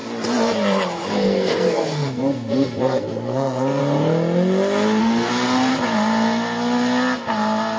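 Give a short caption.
Rally cars passing at full throttle, the engines revving up and dropping back through quick gear changes, in several separate passes.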